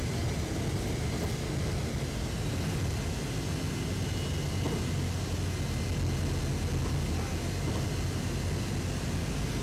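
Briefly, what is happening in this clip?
Steady low rumble of a moving bus heard from inside the cabin: engine and road noise.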